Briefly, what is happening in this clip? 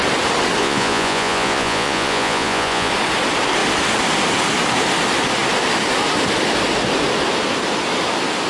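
Steady rush of sea water and breaking surf, an even hiss of noise with no distinct events.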